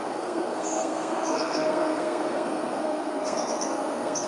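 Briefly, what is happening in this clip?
Steady high-pitched insect drone with short bird chirps scattered throughout, over a steady low background hum.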